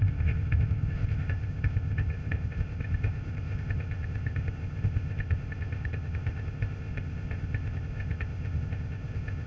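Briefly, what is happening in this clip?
Dirt-track race car's engine running steadily at low speed, heard from inside the cockpit as a loud, even low drone.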